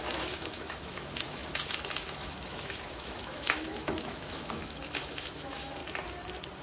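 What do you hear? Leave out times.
Thick red chile adobo sauce with pieces of wild boar meat bubbling at a boil in a pan: a faint steady sizzle with a few sharp pops scattered through it.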